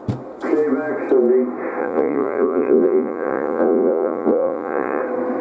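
A man's voice received over a Yaesu FT-450D HF transceiver on the 11 m band, thin and cut off in the treble like single-sideband radio audio, starting about half a second in after a couple of sharp clicks.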